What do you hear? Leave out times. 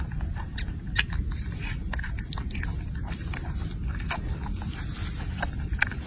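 A baby macaque chewing and smacking on grapes: irregular short sharp clicks over a steady low rumble.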